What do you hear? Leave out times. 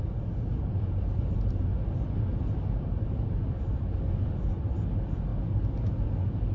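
Car driving on the road: a steady, unbroken rumble of tyres and engine.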